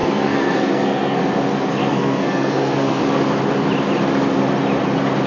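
The twin Pratt & Whitney PT6A turboprop engines of a Beechcraft 1900D running steadily: an even propeller drone made of several held low tones.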